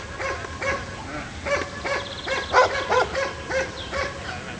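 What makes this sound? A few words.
dog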